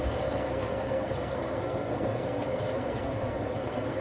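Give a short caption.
Soft rustling and small clicks of artificial flower stems being handled and pushed into an arrangement, over a steady low hum.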